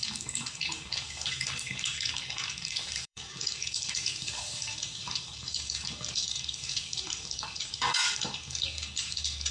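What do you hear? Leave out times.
Two cats lapping milk from plates: a faint, quick, continuous run of small wet licking clicks.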